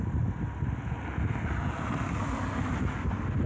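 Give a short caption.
Wind buffeting the microphone.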